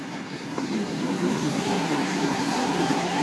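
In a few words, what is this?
wind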